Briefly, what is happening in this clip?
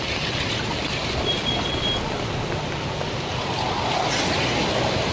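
Steady rush of muddy floodwater flowing across a road, with cars wading slowly through it and their tyres churning the water over a low engine rumble.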